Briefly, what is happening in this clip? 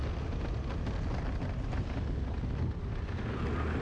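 Wind buffeting the microphone of a moving scooter: a steady, loud low rumble, with the scooter's engine and road noise mixed in.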